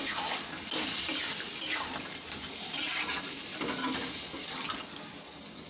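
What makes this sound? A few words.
stirring in wok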